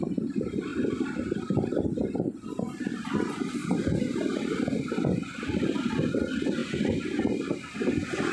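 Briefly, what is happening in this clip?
Road and wind noise from a car driving along a street.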